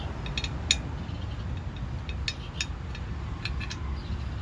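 A few light, irregular metallic clicks as a tiller mule-drive V-belt pulley assembly is handled and turned by hand. The sharpest click comes about a second in. A steady low rumble runs underneath.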